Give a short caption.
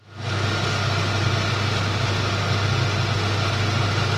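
A pot of mussels steaming in boiling water on a hob: an even bubbling hiss over a steady low hum.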